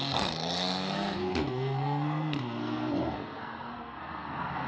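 A car accelerating hard away, its engine revs climbing and then dropping at gear changes about one and a half seconds in and again near three seconds, before the sound falls away as it drives off.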